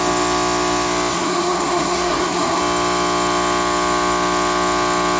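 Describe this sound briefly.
Aquarium pump running with a steady, unchanging hum made of several held tones.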